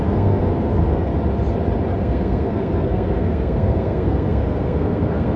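Mercedes-Benz O405NÜ bus engine running with a steady low rumble and a faint steady whine, with no revving.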